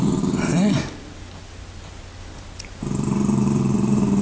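Border terrier growling low and steady, starting about two and a half seconds in: a warning growl at her own reflection in the window glass.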